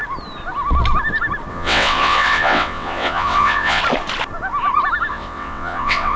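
Common loons giving repeated wavering tremolo calls, several overlapping. A dog snorting and rustling close by covers them from about two to four and a half seconds in, and there is a low thump about a second in.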